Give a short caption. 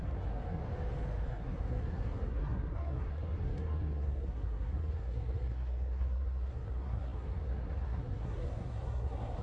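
Steady street noise while riding a BMX bike through city traffic.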